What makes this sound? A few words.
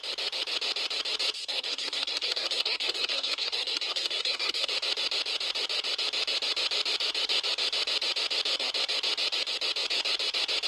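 static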